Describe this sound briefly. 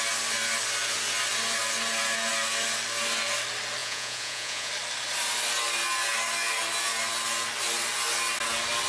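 Electric angle grinder running with its disc against rusty sheet-steel microwave casing.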